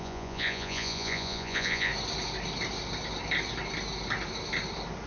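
A man eating a snack: faint small crunches and mouth clicks, spaced about a second apart.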